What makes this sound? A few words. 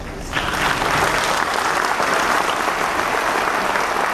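applause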